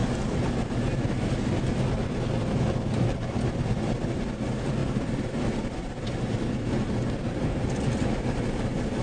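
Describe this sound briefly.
Steady road and engine rumble inside a moving vehicle's cabin.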